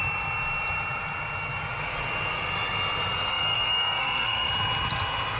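OO gauge model InterCity 125 train running on the layout: a steady high whine that rises slightly in pitch, over a hiss and low rumble from the running train, with a few faint clicks near the end.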